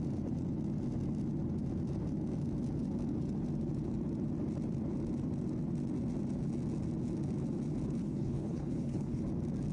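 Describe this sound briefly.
Steady low drone of an airliner cabin at cruise altitude: engine and airflow noise, unchanging in level.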